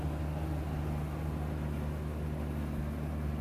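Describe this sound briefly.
Kubota DC-35 rice combine harvester running steadily as it cuts and threshes rice, its diesel engine humming low under the clatter of the cutter and threshing drum.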